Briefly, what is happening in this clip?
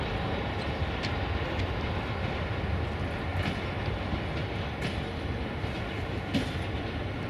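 Train moving slowly through the station tracks: a steady rumble.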